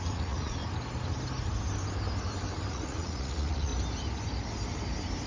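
Massed chattering of a large flock of birds perched on power lines, many overlapping short calls, over a steady low rumble.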